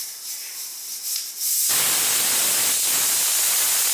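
Pressure cooker's weighted whistle venting steam: a pulsing, spluttering hiss that about two seconds in breaks into a loud, steady rush of steam. This is the cooker's first whistle, the sign that pressure inside has built up enough to lift the weight.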